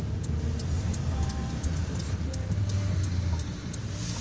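Car cabin noise while driving: a steady low rumble from the engine and tyres on the road.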